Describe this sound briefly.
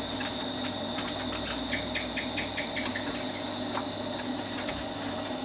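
Crickets chirping in a steady, high-pitched, unbroken trill.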